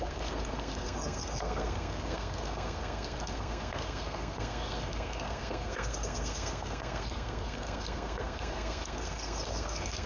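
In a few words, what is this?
animal call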